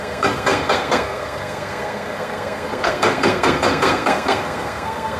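Demolition excavator working on a rubble heap: two runs of rapid metallic clanks, about six a second, one shortly after the start and a longer one in the middle, over the steady running of its engine.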